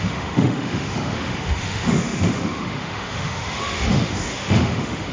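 Electric 1/10-scale RC buggies with 21.5-turn brushless motors racing on an indoor carpet track: high motor whines rising and falling as the cars speed up and slow, with several sharp knocks and thuds from the cars landing and hitting the track.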